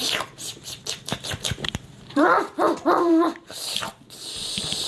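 A pet dog right up at the microphone, sniffing in quick short snuffles, then giving two short barks about two seconds in, followed by a breathy hiss near the end.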